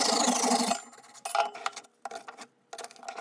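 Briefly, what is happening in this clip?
Hand saw cutting a block of black cherry wood clamped in a bench vise.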